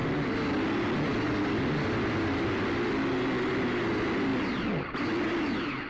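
Syma X5C-1 quadcopter's four small motors and propellers buzzing loudly, picked up close by the drone's own camera microphone. The pitch wavers up and down with the flying, and twice near the end it falls and the sound dips as the motors slow.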